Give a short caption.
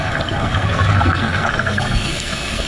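Scuba divers breathing through regulators, heard underwater.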